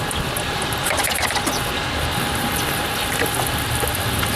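Hand pressure sprayer being worked while spraying primer onto a wall: a quick cluster of sharp plastic clicks about a second in and a single click a couple of seconds later.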